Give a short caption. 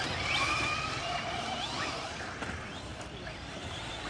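Electric 1/10-scale RC off-road buggies racing on dirt, their motors whining up and down in pitch as they speed up and slow down.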